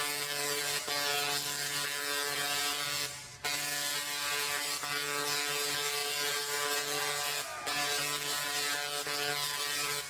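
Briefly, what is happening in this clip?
Large 3-million-volt Tesla coil firing, its arcs giving off a steady rasping buzz that breaks off briefly a few times.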